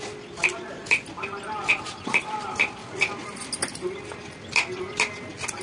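Kitchen knife chopping a peeled cucumber into chunks on a wooden cutting board: a run of sharp knocks, about two a second, as the blade goes through and strikes the board.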